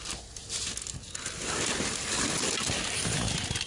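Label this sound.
plastic bag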